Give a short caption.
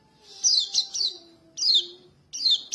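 Juvenile white-eyes (pleci, kecial kuning) calling for their parents.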